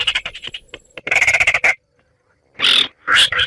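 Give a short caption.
Baillon's crake calling.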